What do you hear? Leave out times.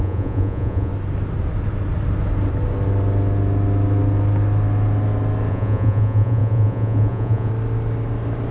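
An MGF race car's engine heard from inside its stripped-out cabin, running hard under load on track. The loud engine drone rises and falls in pitch several times as the car accelerates, lifts off and picks up again through the corners.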